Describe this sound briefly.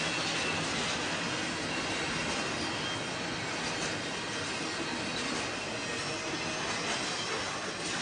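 Double-stack intermodal well cars of a BNSF freight train rolling past: a steady noise of steel wheels on rail, with thin high-pitched wheel squeal and clicking over rail joints.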